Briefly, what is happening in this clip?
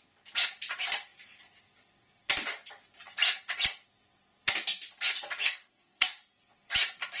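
3D-printed FGC9 spring-powered airsoft replica (FGC6s springer kit) being cocked and fired over and over: a string of sharp plastic clacks and snaps, many in close pairs, from the cocking handle and the spring piston releasing. The sear is not holding properly and the gun trips too easily, which the builder puts down to the sear or a badly seated spring.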